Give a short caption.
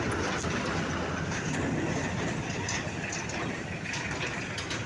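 Diesel engine of a loaded Mitsubishi Fuso cargo truck running as the truck rolls slowly past on a rough road, a steady deep rumble with scattered knocks and rattles.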